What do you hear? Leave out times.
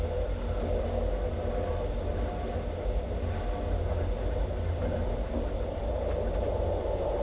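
Passenger train running along the line, with a steady low rumble of wheels on rails.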